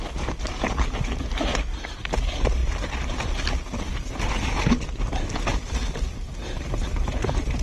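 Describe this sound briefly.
Downhill mountain bike descending a rocky trail, heard from the bike-mounted camera: a constant rumble of tyres and wind on the microphone, broken by frequent irregular knocks and rattles as the bike hits rocks and roots.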